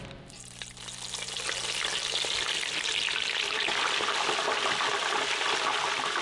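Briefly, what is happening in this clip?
Breaded perch fillets frying in hot oil in an electric deep fryer.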